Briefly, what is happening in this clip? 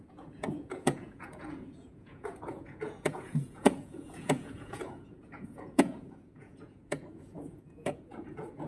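Plastic chess pieces set down on the board and the chess clock's buttons slapped in quick succession during fast blitz play.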